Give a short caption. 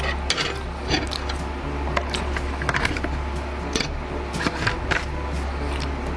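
Metal fork and spoon scraping and clicking against an aluminium foil tray as ribs are cut apart, in a series of short irregular clinks, over a steady low hum.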